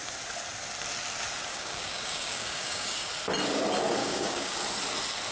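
Minced meat and vegetables with a splash of red wine sizzling in a pot over raised heat, stirred with a wooden spoon as the wine cooks down. A single sharp knock comes about three seconds in, followed by a brief louder stretch of sizzling.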